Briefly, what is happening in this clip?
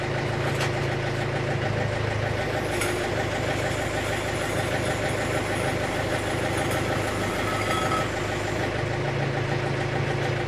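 Compact diesel tractor idling steadily while its backhoe hydraulics lift a ripper attachment.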